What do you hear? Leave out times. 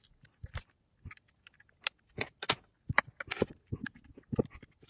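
Irregular sharp plastic clicks and scrapes from a plastic opening pick and a small screwdriver being worked into the seam of an I-O DATA portable hard-drive enclosure, prying its clipped plastic shell apart.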